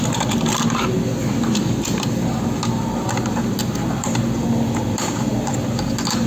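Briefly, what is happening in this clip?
Irregular small clicks and taps of a CPU socket being handled on an X99 motherboard: the LGA 2011-3 socket's metal retention levers and load plate are unlatched and lifted and its plastic cover comes off.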